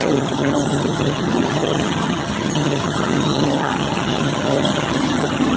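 Steady faint hiss of background noise, with no distinct sound standing out.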